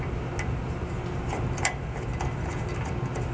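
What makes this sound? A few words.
bolts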